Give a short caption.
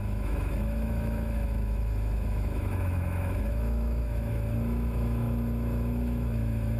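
The Celli hydroplane's Alfa Romeo Autodelta 2.5 V6, derived from the Montreal engine, running close up at low speed.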